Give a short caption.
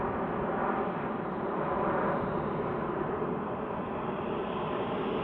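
Boeing 787 Dreamliner's Rolls-Royce Trent 1000 turbofans at approach power as the airliner flies low past with gear down and moves away.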